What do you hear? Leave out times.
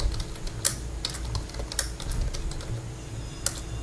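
Computer keyboard typing.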